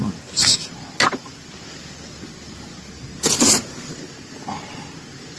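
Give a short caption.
Scattered sharp clicks and short scrapes of a metal spatula against a frying pan as fried potatoes with mushrooms are stirred.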